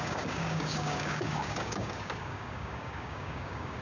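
Passenger van's door opened and people climbing out: a few sharp clicks and knocks with rustling, and a brief low hum about half a second in.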